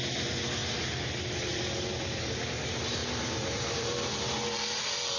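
Race car engines running hard on track, rising and falling in pitch as the cars accelerate.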